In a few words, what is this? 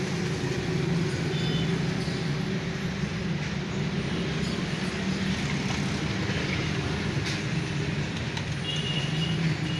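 machinery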